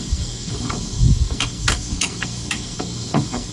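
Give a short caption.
Irregular sharp clicks and taps of hand work on a truck's fan shroud as it is bolted together. Fasteners and tools knock against the shroud.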